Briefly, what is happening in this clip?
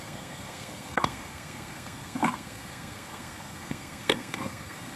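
Steady rushing of a nearby stream or waterfall.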